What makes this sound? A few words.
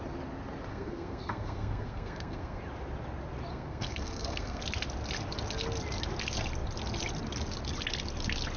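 water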